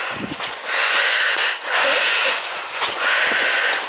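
A walker breathing hard, a hissing breath about every second, with soft footsteps on a leaf-covered, muddy woodland path.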